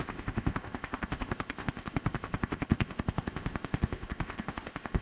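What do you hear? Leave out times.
Drone motors and propellers buzzing steadily, heard from the camera on board, a dense rapid pulsing hum with a faint high whine.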